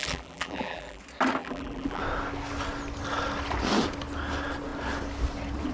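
Neodymium fishing magnet and its metal catch scraping and knocking against a stone bridge wall as they are hauled up on a rope, with one sharp click about one and a half seconds in.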